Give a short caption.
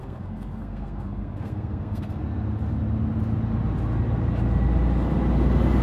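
A heavy road vehicle passing close by.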